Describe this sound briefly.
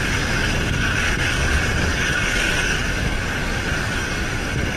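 Skis sliding and scraping over groomed snow, with wind rushing past the camera's microphone.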